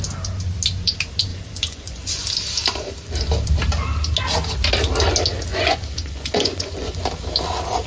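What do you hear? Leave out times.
Tap water running and splashing into a kitchen sink, with irregular drips and small knocks.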